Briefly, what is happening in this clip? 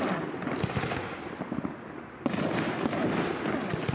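Aerial firework shells bursting.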